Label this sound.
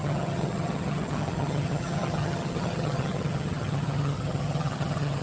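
vehicle engine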